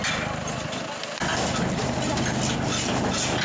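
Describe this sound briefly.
Tractor engine idling steadily under the talk of field workers loading a trailer, with scattered knocks and rustles of sacks being handled.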